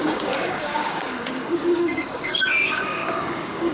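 Ice hockey play in a rink: a few sharp clacks of sticks and puck in the first second and a half, over faint voices of spectators.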